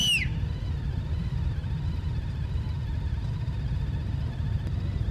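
A line of motorcycles idling together, making a steady low rumble. Right at the start, a short high whistle-like tone rises and falls within about half a second, louder than the engines.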